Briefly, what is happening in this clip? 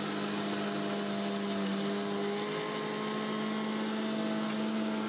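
Hand-held stick blender running steadily in a large pot of cooked courgettes and stock, puréeing them into soup. Its motor hum shifts slightly in pitch a couple of times.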